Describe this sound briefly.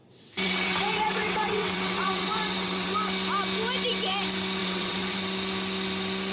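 Oster glass-jar blender running on a berry and ice-cream shake.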